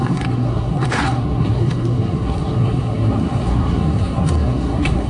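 Shopping cart rolling on a store floor with a steady low rumble, picked up close through the cart's frame, and one sharp knock about a second in.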